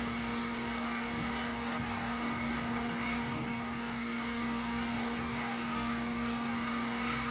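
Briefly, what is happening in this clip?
Cummins six-cylinder turbo diesel of a 1987 FWD bucket truck running steadily.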